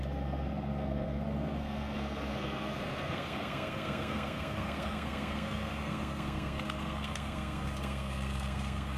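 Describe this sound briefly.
Holder M 480 vineyard tool-carrier tractor's engine running steadily.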